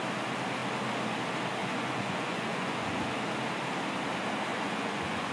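Steady, constant hiss of background noise with no other event standing out.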